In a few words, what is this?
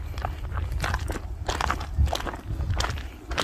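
footsteps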